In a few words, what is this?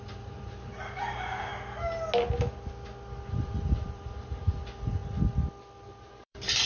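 rooster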